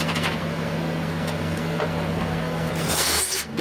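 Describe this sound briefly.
Small metal clicks and clinks as screws and aluminium rail parts are handled, over a steady low hum.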